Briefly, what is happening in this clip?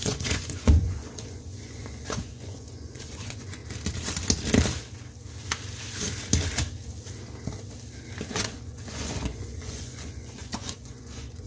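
Soapy sponge being squeezed and squished by hand, with wet foamy crackling in irregular bursts.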